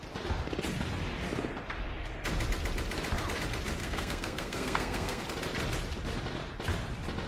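Automatic gunfire in rapid, continuous bursts, growing denser and sharper from about two and a half seconds in.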